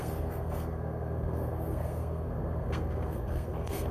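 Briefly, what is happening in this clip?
Steady low hum of room noise picked up by the phone's microphone.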